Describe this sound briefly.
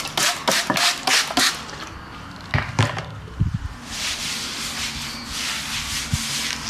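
A quick run of sharp clicks and short spritzes as bottles and a trigger spray bottle are handled at the basin.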